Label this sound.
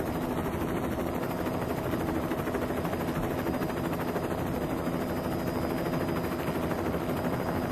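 helicopter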